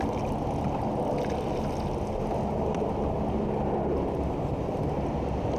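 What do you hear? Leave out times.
Wind on the microphone and water slapping against a kayak hull on choppy water, with an occasional sharp click.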